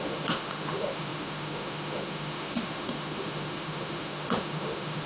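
Three sharp clicks a couple of seconds apart, with a faint tick just after the second, from a dimple-lock pick tool being worked in a Mul-T-Lock dimple padlock; otherwise near silence.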